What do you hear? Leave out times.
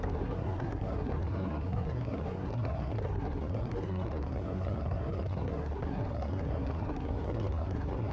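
Tecnam P92 Echo Super light aircraft's engine and propeller running steadily at constant power, a loud, unchanging drone with a strong low hum.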